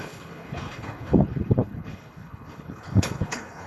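Knocks and thumps of a car door and its interior being handled, then two sharp clicks near the end.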